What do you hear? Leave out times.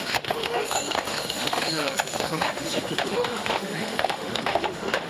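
Hooves of heavy draft horses clopping on cobblestones as they are led at a walk, with many irregular hoof strikes, over a background of crowd voices.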